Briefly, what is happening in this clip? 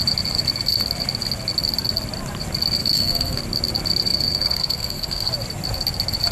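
Insects shrilling in a steady high-pitched drone.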